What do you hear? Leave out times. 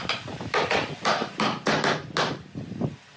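Hammer striking nails into pallet wood, in short runs of several quick blows with pauses between.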